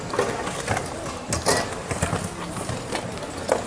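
Hands rummaging through a bin of secondhand goods: irregular knocks and clunks as shoes and other items are picked up and moved about.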